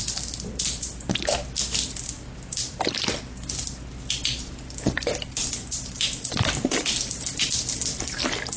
Blood Gush Waterfall
Blood gushing fall to concrete floor; created by pouring a water/corn syrup mixture onto my foley artist's arm over a concrete drain.
Towards the end you can hear my foley artist start laughing because the mixture was splashing everywhere lol... Still a great clip and we used it in a horror slasher film to simulate blood gush from a stabbing.